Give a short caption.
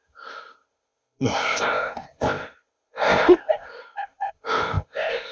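A person's breathing: a series of short, breathy gasps and huffs.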